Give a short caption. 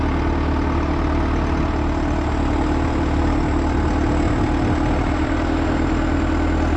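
Heavy diesel engine running at a steady, unchanging speed, with a faint high whine above it.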